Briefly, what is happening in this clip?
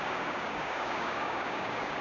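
A Singapore Airlines Airbus A380's four Rolls-Royce Trent 900 jet engines at takeoff thrust: a steady, loud roar with a faint whine slowly falling in pitch.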